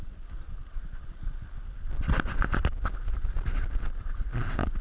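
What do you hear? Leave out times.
Footsteps knocking on wooden boardwalk planks in irregular clusters, over a steady low rumble of wind on the microphone.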